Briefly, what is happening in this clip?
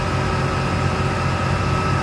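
Cummins QSL9 inline-six diesel of a Hyster RS45-31CH reach stacker running steadily.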